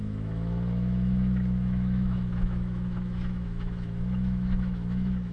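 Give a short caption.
Four-wheel-drive truck's engine heard from inside the cab, driving on a rough gravel track.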